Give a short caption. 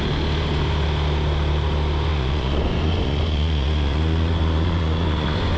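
Suzuki V-Strom adventure motorcycle riding along the road, its engine a steady drone under a rush of noise.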